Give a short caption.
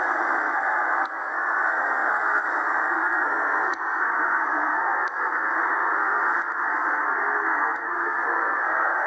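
XHDATA D-808 shortwave radio in upper sideband on 2749 kHz.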